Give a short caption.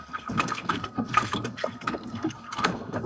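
Irregular knocks, rustling and splashy sounds of a handline being hauled in and a catch handled on a small wooden fishing boat, over a faint steady high tone.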